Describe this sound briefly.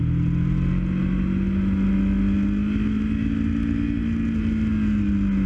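Motorcycle engine running while riding a winding road, its pitch rising and falling again and again as the throttle opens and closes through the bends, over a steady rush of wind noise.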